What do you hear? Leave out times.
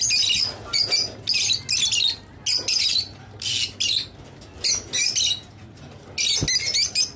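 Rosy-faced lovebirds chattering: several birds giving shrill squawks and chirps in rapid, irregular bursts with short pauses between.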